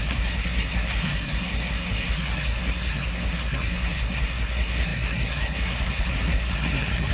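Class 56 diesel locomotive's Ruston-Paxman 16-cylinder engine running steadily as the train moves slowly along the line, a constant low drone.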